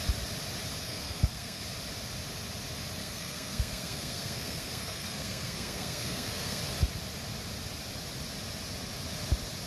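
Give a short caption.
Steady rushing noise of heavy floodwater, with a handful of short, low thumps scattered through it.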